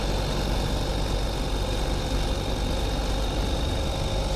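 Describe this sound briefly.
Motorcycle engine running steadily while under way, with wind and road noise.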